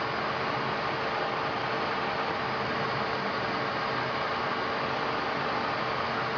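Steady flight-deck noise of a Boeing 737 MAX taxiing with its CFM LEAP-1B engines at idle: an even rush with a faint steady hum underneath.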